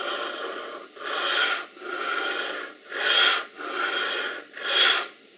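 Double hollow ground oboe reed knife stroked back and forth across a 600-grit diamond sharpening stone under medium pressure: six scraping strokes of about a second each, every second stroke louder, stopping about five seconds in. The strokes are raising a burr on the scraping side of the blade.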